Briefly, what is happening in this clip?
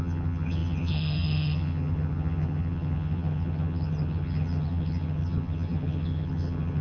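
Steady low rumble of outdoor background noise, with faint high bird chirps scattered through it.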